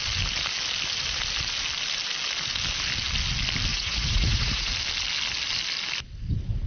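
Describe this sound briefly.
Food frying in a pan over a campfire.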